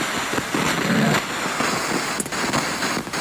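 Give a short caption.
Crackling hiss with irregular sharp clicks and pops, like the surface noise of an old record or film soundtrack.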